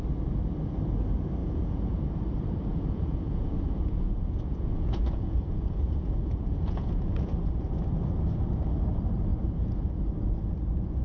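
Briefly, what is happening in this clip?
Loud, steady low rumble inside the cabin of an Airbus A320-family airliner touching down and rolling out on the runway.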